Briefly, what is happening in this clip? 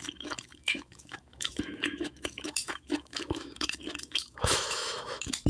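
Close-miked chewing of oyster with crunchy toppings: many crisp clicks and wet mouth sounds.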